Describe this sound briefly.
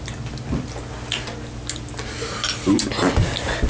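Tableware handled on a dining table: a spoon in a small glass bowl and the bowl being moved and set down.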